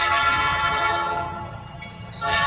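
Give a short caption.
Diesel freight locomotive's air horn sounding for a grade crossing.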